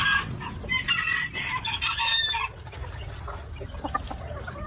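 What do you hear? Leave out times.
Rooster crowing several times, with clucking between the crows.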